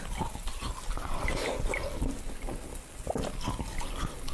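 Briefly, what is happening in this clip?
Crunching bites into a lump of frozen cola ice, with many sharp irregular cracks, and melted cola dripping into a bowl below.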